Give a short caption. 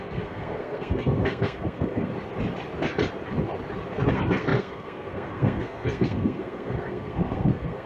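Moving Indian Railways express train heard from an open coach door: a steady rumble of the coaches with the wheels clicking irregularly over rail joints.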